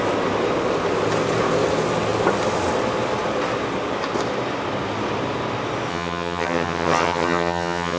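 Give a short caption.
Daewoo 255LC-V tracked excavator working: its diesel engine and hydraulics run steadily as it digs and loads soil into a dump truck, with a few short knocks scattered through.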